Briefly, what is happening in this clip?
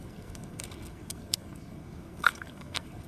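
Hands digging and squelching in wet mud and shallow water.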